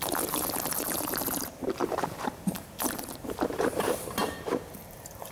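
A wine taster sipping white wine and slurping air through it in a hissing rush lasting about a second and a half, then swishing it around the mouth with irregular wet clicks and gurgles, the usual way of aerating wine to taste it.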